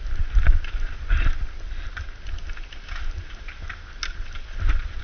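Wind rumbling on the microphone, with rattling and clicking from a mountain bike riding over a rough dirt trail.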